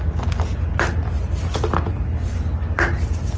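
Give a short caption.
Hands crushing and crumbling a block of Ader gym chalk (magnesium carbonate) topped with lemon Comet cleanser powder: gritty crunching and crumbling.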